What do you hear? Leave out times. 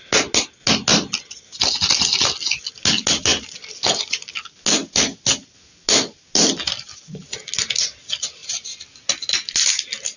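Crinkly plastic lollipop wrapper being peeled and crumpled by hand: many sharp crackles and clicks.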